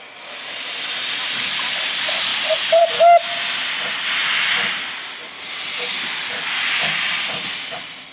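Steam tank locomotive 752, a Barton Wright 0-6-0 saddle tank, blowing steam from its cylinder drain cocks as it moves off slowly: a loud hiss in two long swells. A few short, high squeals sound about a third of the way in.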